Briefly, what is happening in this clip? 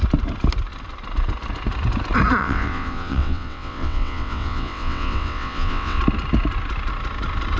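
Dirt bike engine running under changing throttle while riding rough single track, with irregular knocks and rattles from the bike over the terrain.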